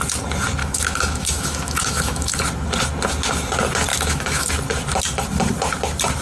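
Close-miked eating sounds: chewing, lip smacks and small clicks of chopsticks against a bowl, coming irregularly several times a second.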